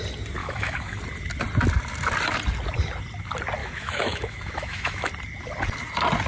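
Shallow water sloshing and splashing as someone moves through it among grass, with irregular sharp knocks and rustles.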